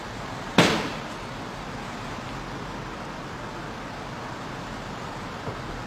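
One loud bang about half a second in: a blow struck on the body of a Mercedes S63 sedan. Steady street traffic noise runs underneath, with a small knock near the end.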